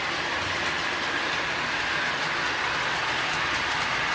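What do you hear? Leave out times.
Lionel Trackmobile model train's electric motor and wheels running on three-rail track at full speed, pulling two freight cars; the model has no sound system, so this is its mechanical running noise.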